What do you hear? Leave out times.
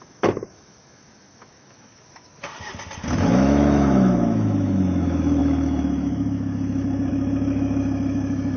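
A car door opening and shutting.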